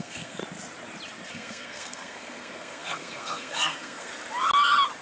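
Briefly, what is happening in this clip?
Domestic geese honking.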